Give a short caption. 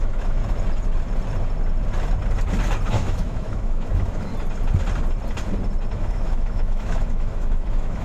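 Mitsubishi Fuso 220 PS truck's diesel engine running steadily under way, heard from inside the cab as a deep drone.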